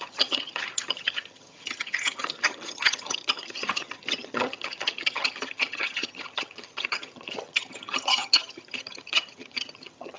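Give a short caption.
Close-up chewing of jjajang tteokbokki, chewy rice cakes and noodles in black bean sauce, with many small wet clicks and smacks of the mouth.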